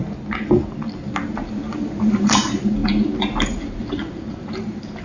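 A person chewing a mouthful of plain croissant: a run of soft, scattered mouth clicks, with two sharper clicks, one about three-quarters of a second in and one about two and a half seconds in.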